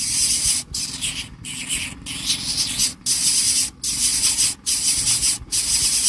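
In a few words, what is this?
nestling bird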